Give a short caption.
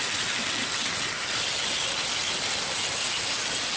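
Woodworking machinery running with a steady hissing rush and no clear tone.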